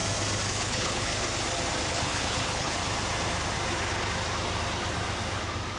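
Diesel locomotive passing close under power with its train: a steady low engine drone over the rumble of the wheels, fading near the end as the train moves away.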